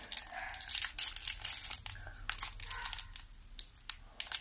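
Clear plastic sweets wrapper crinkling and tearing as it is handled and opened around a rainbow sour candy strip, a run of quick irregular crackles.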